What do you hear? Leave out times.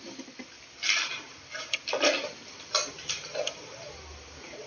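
A hand pressing and rubbing a sheet of bond paper down onto a table to take a print: irregular paper rustles and light taps.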